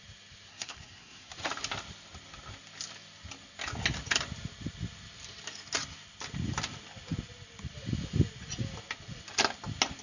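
Handling noise from a modem circuit board and its plastic case being picked up and turned over: scattered sharp clicks and knocks with low rumbling bumps in between.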